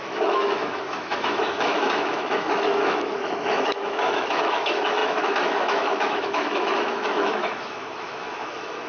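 Sumitomo SH125 hydraulic excavator working under load: a steady whine with a dense clanking rattle, starting about half a second in and easing off near the end.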